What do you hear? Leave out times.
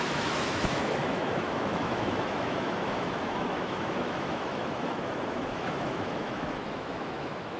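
River rapids rushing steadily, an unbroken wash of whitewater.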